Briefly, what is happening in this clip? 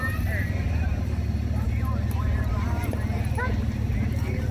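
Indistinct voices of softball players calling out across the field, over a steady low rumble, with a few faint sharp clicks.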